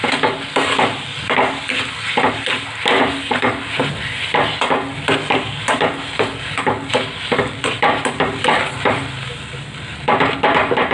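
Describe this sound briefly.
Steel spoon scraping and knocking against a steel kadhai as sugar is stirred into wet besan halwa. It comes in runs of quick strokes with a few short pauses.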